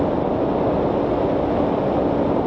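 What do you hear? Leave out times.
Electric RC plane in level cruise, heard from on board: its Turnigy 3542 brushless motor and 10x7 propeller give a steady drone with one held tone, under a rush of wind over the microphone.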